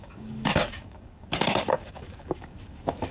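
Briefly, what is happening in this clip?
Claw hammer striking hard, woody chaga fungus lumps on a wooden board: groups of sharp knocks with short pauses between them.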